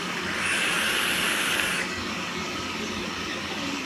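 Draw on an e-cigarette tube mod and tank: a click, then about a second and a half of hiss as air is pulled through the atomiser while the coil fires and vaporises the e-liquid.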